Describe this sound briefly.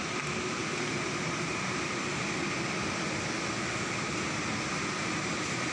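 WAG-9 electric locomotive standing at the platform with its cooling blowers running: a loud, steady whirring roar with a faint high tone over it.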